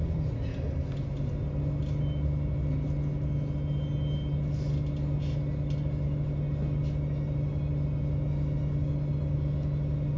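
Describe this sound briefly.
A MAN Lion's City city bus's diesel engine heard from inside the passenger cabin.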